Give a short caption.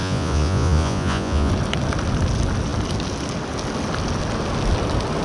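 Food sizzling in a frying pan over a campfire as sauce is poured in, a steady hiss.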